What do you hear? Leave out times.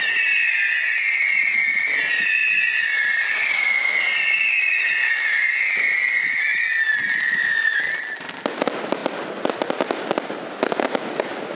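Daytime colored-smoke fireworks going off in dense, rapid crackling volleys.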